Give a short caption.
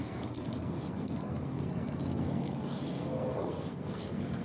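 Light metallic jingling of a small dog's collar tag and leash clip, with a few sharper clinks scattered through.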